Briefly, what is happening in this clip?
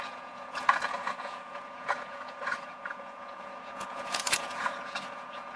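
Handling noises: a paper hanging file folder and a magnetic-strip audio card being moved and slid across a wooden table, with scattered soft taps and scrapes over a faint steady hum.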